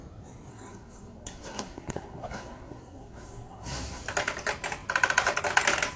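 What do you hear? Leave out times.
Keystrokes on the Macintosh 512K's keyboard as a filename is typed. A few scattered clicks come first.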